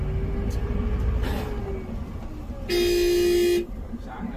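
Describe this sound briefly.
Coach bus engine and road noise heard from inside the driver's cab, a low steady rumble that swells at times.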